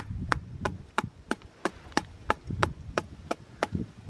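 A metal maple sap tap (spile) struck again and again with a dead tree branch to drive it into the trunk, in place of a hammer: a steady run of sharp knocks, about three a second.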